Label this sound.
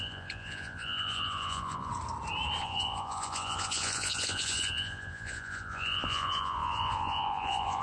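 siren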